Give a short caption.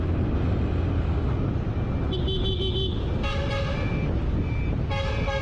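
Steady rumble and wind noise of a road vehicle in motion.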